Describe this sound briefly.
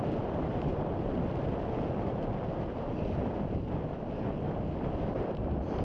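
Wind buffeting a GoPro's microphone while riding a mountain bike along a tarmac road: a steady low rushing noise, mixed with the tyres rolling over the road surface and a few faint rattles.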